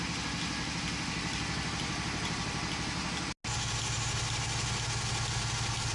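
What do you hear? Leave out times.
Milking machine's vacuum pump running steadily with a fast, even rhythm.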